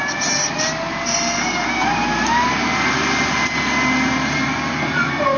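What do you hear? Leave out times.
Wheel loader running, with a whine whose pitch wavers up and down as the bucket is worked.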